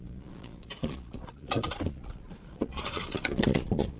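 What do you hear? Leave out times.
A small catfish flopping on a fiberglass boat deck.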